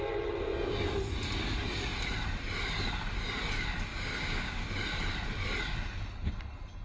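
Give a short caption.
Amtrak P42 diesel locomotive sounding three long horn blasts for a grade crossing, the last one dropping in pitch as it reaches the crossing, while the crossing bell rings.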